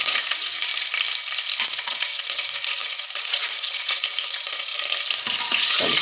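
Tempering crackling and sizzling in hot oil in a pressure cooker: cumin and mustard seeds spluttering, with chopped garlic, curry leaves and dried red chillies just added. A steady crackling hiss full of small pops, with a spoon stirring the pot near the end.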